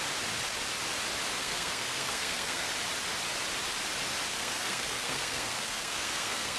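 Steady FM interstation hiss from a Tecsun PL-606 portable radio tuned to 89.7 MHz while no station is coming through. It is the static between aircraft-scatter reflections of a distant transmitter's signal.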